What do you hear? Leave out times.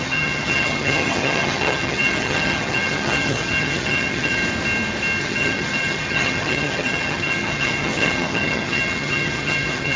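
Freight train rolling past at steady speed, wheels rumbling on the rails, with a steady high-pitched whine held throughout.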